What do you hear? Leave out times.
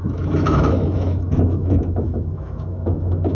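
Sliding glass patio door being opened and rolled along its track.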